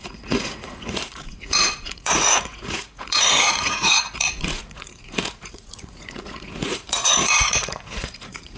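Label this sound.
chewing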